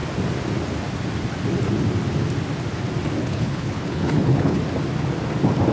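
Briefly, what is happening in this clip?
Steady rain falling.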